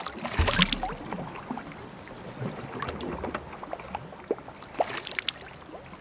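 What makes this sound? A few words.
water splash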